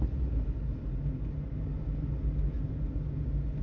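Car engine and tyre noise heard from inside the cabin while driving slowly along a street: a steady low rumble.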